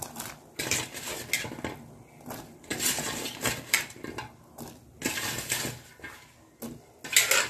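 Cauliflower florets dropped by hand into a steel pot of water: a string of irregular light splashes, knocks and clinks against the pot.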